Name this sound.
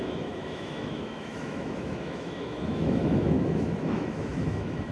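thunder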